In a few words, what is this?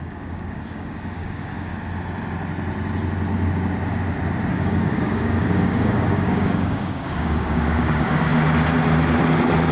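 truck engine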